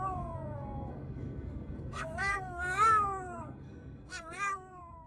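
Pomeranian howling in a car: three drawn-out, wavering calls that fall in pitch, the middle one the longest and loudest, over the low steady rumble of the moving car.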